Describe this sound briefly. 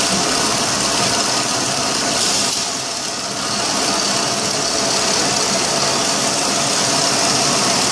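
Hydro-pneumatic deep-drilling machine running: its electric motor and drill spindles make a loud, steady mechanical whine and hum.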